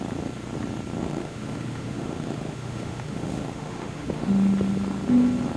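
A black kitten purring steadily close to the microphone, a soft continuous low rumble. About four and a half seconds in, a short steady low tone briefly sounds over the purr.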